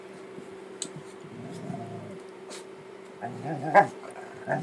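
Dogs play-growling and snarling in short rough bouts while wrestling, about two seconds in and again in the second half, the loudest a brief sharp outburst about four seconds in.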